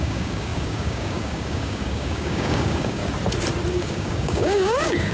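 A fabric project bag being unzipped and handled, with soft rustling, in the second half after a quiet start. Near the end there is a short hum of voice that rises and falls in pitch.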